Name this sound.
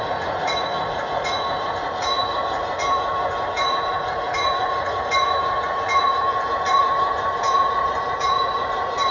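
crossing bell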